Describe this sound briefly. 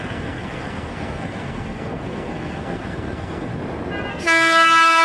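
Railbus running along street track amid road traffic.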